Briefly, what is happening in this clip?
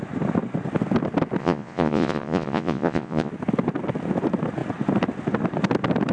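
Limousine road noise, with wind buffeting the microphone through an open side window as the car drives.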